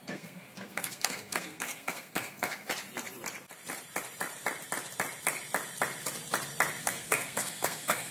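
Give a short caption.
Hand clapping by an audience.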